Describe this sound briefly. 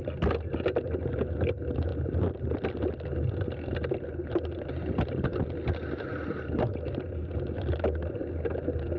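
Mountain bike descending a dirt singletrack: a continuous rumble of tyres on dirt, with frequent sharp knocks and rattles as the bike runs over roots and rocks.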